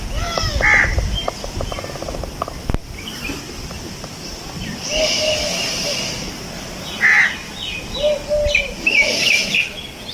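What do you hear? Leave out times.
Birds calling and chirping, several at once.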